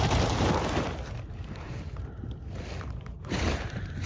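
Packaging crinkling as it is handled, loudest in the first second, dying down, then a brief rustle again about three and a half seconds in.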